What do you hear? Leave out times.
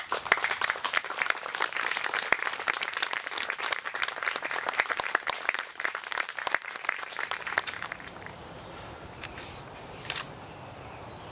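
A group of people applauding.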